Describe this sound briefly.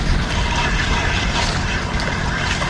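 A spinning reel being cranked as a small jack crevalle is reeled in, under steady wind rumble on the microphone and water sounds.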